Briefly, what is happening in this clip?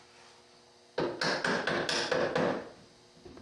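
A wood chisel driven by quick mallet blows, chopping waste from the half-blind dovetail pin sockets in a hardwood drawer front.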